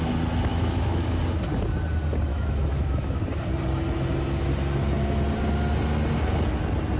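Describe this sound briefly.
Side-by-side UTV engine running under throttle in the open cab, its pitch rising and falling as the vehicle speeds up and eases off, over a low rumble with tyre and wind noise on the dirt trail.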